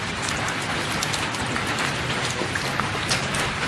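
Plastic packing tape on a cardboard box being slit with a knife and peeled open: a dense, steady crackle of many small ticks.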